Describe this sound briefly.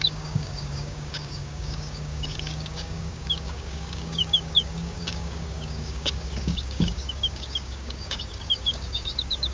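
Silver Laced Wyandotte chicks peeping: short, high chirps, often in quick runs of two to four, scattered throughout. A steady low hum and a few faint clicks sit beneath them.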